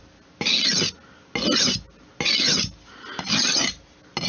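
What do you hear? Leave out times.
Kitchen knife blade stroked across the fine side of an oiled sharpening stone.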